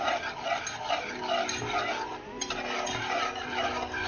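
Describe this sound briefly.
Metal wire whisk scraping round a nonstick saucepan in quick rhythmic strokes, stirring lemon juice, zest and sugar while the sugar dissolves over the heat.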